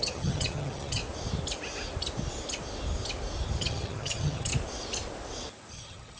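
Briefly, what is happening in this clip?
Nestling Lewis's woodpeckers begging inside the nest hole.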